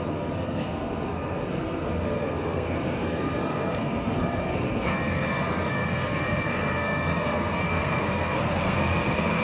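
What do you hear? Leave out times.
Case compact track loader's engine running hard, driving a Kubota SC4072 hydraulic brush cutter through tall weeds and brush: a steady machine noise with a thin high whine.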